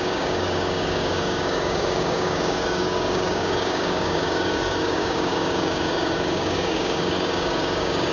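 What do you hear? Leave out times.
John Deere 4066R compact tractor's diesel engine running steadily while the tractor drives up with its front-loader pallet forks.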